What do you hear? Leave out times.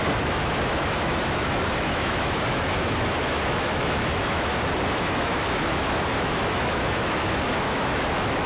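Loud, steady rushing noise from wind and the spinning propeller of a radio-controlled RV-4 model plane in flight, picked up by a small camera mounted on its wing.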